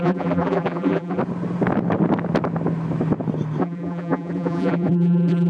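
Turbocharged Mercedes-AMG engine under acceleration heard from inside the cabin: a steady low drone that steps up in pitch about four and a half seconds in, with wind noise buffeting the microphone.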